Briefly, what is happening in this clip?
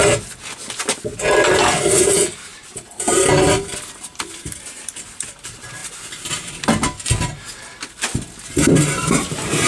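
Heavy finned electric-motor casing dragged and stood upright on a concrete floor.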